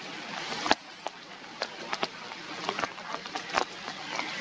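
Rain falling on forest leaves: a steady hiss with many sharp drops striking close by at irregular moments.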